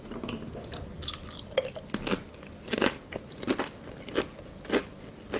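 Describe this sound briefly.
Close-up chewing and crunching of crisp spiral-cut potato chips.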